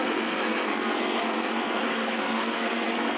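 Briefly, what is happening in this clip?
A Searey amphibian's propeller engine being started.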